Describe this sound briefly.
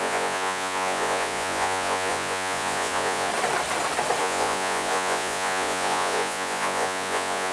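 Heavy downpour: rain pouring steadily, a dense even hiss of rain hitting the ground and surfaces.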